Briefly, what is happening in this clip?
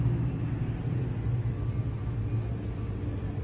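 Engines of small open-wheel formula race cars running, a steady low engine drone.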